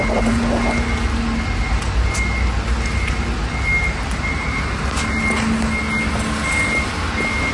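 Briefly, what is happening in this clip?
Oil finish being rubbed by hand into the surface of a Japanese elm slab.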